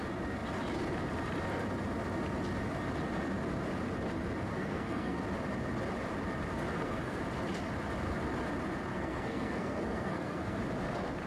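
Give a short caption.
Sanyo Electric Railway 5000 series electric train running at speed, heard from inside the carriage: a steady noise of wheels on rails and running gear, with a faint steady whine.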